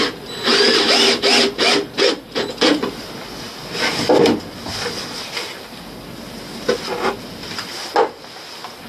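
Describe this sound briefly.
Cordless drill boring bolt holes through plywood, driven in bursts.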